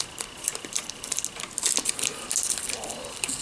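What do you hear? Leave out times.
Fingers pulling apart crispy breaded fried food, close to the microphone: many small irregular crackles and tearing sounds.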